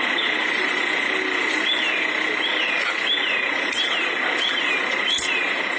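Outdoor sound picked up by a home security camera's microphone: a steady hiss with a constant high whine under it. From about one and a half seconds in, a bird gives a string of short falling chirps, roughly two a second.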